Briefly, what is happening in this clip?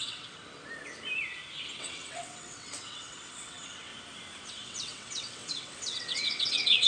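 Birds chirping and singing in short phrases and fast trills over a steady outdoor hiss.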